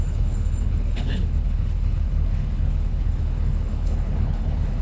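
Open-top tour bus running, heard from the upper deck: a steady low rumble, with a brief hiss about a second in.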